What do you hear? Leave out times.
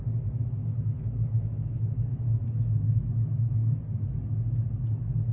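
Steady low rumble, with a few faint light ticks over it.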